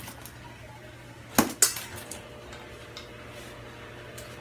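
Yellow plastic strapping band on a cardboard box snapping as it is cut, a sharp snap about one and a half seconds in followed quickly by a smaller one.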